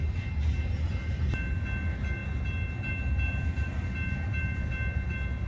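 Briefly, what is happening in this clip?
Loaded covered hopper cars of a limestone train rolling past with a steady low rumble of wheels on rail, while the crossing warning bell rings on without a break.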